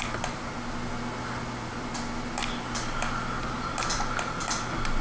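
Scattered, irregular clicks of a computer keyboard and mouse being worked, over a steady low hum.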